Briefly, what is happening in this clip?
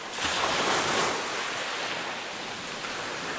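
Ocean surf.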